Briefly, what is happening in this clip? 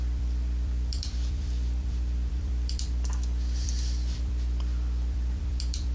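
Computer mouse clicking.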